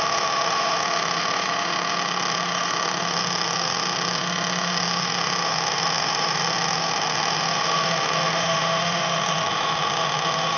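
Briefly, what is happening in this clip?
Nitro RC buggy's O.S. Speed 3.5 cc glow engine running steadily at idle, its pitch wavering slightly.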